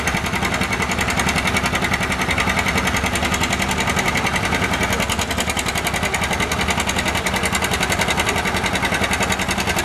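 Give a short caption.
John Deere two-cylinder tractor engine running steadily and loud, labouring under heavy load as it drags a weight-transfer pulling sled.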